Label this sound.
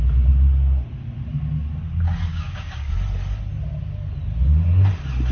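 vehicle engine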